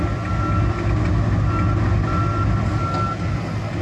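Diesel switching locomotive running and moving slowly, a steady low engine rumble, with a high thin squeal that comes and goes several times.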